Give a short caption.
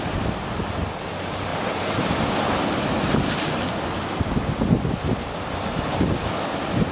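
Boat wake waves breaking and splashing over shoreline rocks, swelling and easing in repeated surges, with wind buffeting the microphone.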